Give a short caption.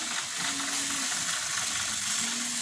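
Thin black plastic bag crinkling and rustling as a kitten bites, paws and drags it, with scattered crackles.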